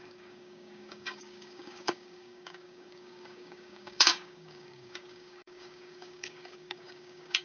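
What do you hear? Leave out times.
Hand-handling noises of a repaired power cable and the black plastic housing of an LED disco ball light: scattered sharp clicks and taps with short rustles as the spliced cable is worked and pushed back into the case.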